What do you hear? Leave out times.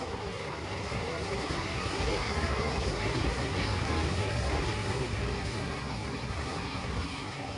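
Ocean surf on a sandy beach, a steady rush of waves washing ashore.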